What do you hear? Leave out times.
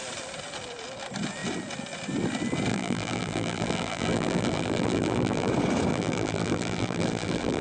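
Electric motor and propeller of a Carbon Z Cessna 150 radio-controlled plane whining at low throttle while it taxis, the pitch wavering.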